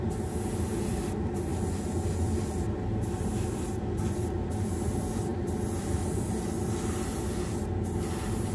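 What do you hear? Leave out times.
Airbrush hissing as it sprays paint, its air cut off briefly again and again as the trigger is let go between passes, over the steady hum of a spray booth's extraction fan.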